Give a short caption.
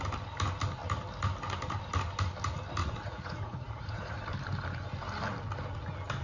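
A mini makeup-brush washing machine runs with a brush standing in its soapy tub: a steady small-motor hum under a fast, uneven clicking rattle.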